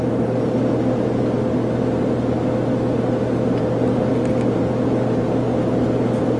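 Atlas 618 lathe running under power, its electric motor and belt drive making a steady hum with a constant tone.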